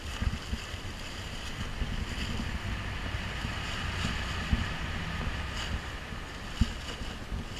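Plastic sheeting rustling and crinkling as it is pulled from the ground and stuffed into a plastic carrier bag, with a few sharp clicks and a low rumble of wind and handling on the microphone.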